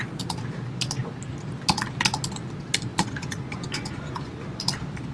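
Typing on a computer keyboard: a run of quick, irregularly spaced key clicks.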